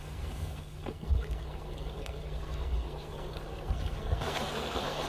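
Small stream's water running, louder from about four and a half seconds in, with a few low bumps in the first part.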